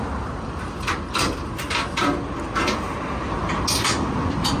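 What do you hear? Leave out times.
A truck engine idling steadily.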